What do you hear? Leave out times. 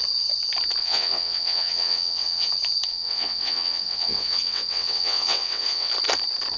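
Steady, high-pitched drone of an insect chorus that holds without a break.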